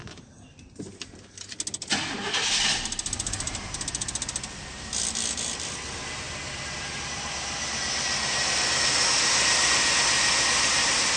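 1997 pickup truck's V8 engine started: it cranks about one and a half seconds in, catches, and settles into a steady idle. The engine has a dead cylinder, number two, whose injector pulses but delivers no fuel.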